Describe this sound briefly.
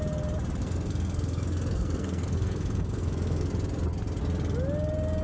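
Outrigger pump boat's engine running steadily under way, a loud low rumble.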